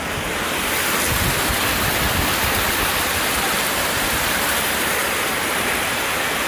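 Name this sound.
flowing water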